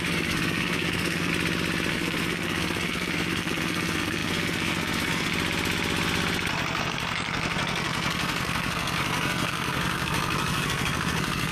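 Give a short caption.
Homemade mini tractor built from a walk-behind tractor, its engine running steadily as it pulls a tine cultivator through the soil.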